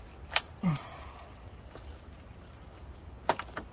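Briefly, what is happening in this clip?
Scattered metal clinks and taps of hand tools and parts while the starter motor is worked free in a tight engine bay.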